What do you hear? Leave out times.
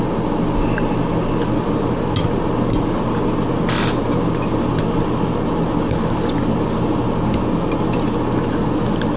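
A fork clicking against a plate a few times, with soft chewing sounds, over a steady low hum.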